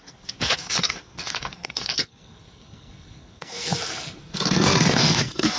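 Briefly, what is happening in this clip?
Plastic packaging crinkling and rustling as wrapped packs are handled and pushed into place. It comes in irregular bursts, with brief quieter gaps between.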